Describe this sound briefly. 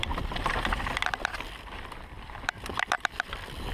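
2015 Giant Reign Advanced full-suspension mountain bike riding fast down a dirt singletrack: tyre noise over dirt and a low wind rumble on the microphone, with dense, irregular clicking and rattling over it.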